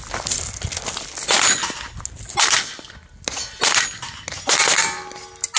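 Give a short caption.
Pistol-caliber carbine firing a long string of shots at steel plates, with the clang and ring of hit plates following many of the shots.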